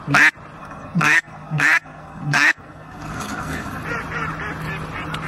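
Four loud duck quacks in quick succession, about two-thirds of a second apart, in the first three seconds.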